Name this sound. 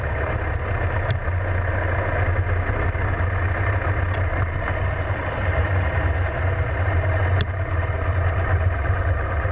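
motorcycle engine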